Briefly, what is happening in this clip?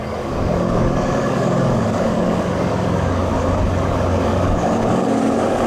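A 4WD ute's engine running under load as the bogged vehicle is pulled out of soft sand on its winch, anchored to a buried Deadman sand anchor.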